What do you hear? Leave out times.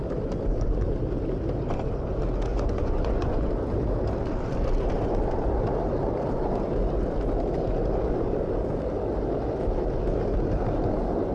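Ride-on miniature live-steam train rolling along its track.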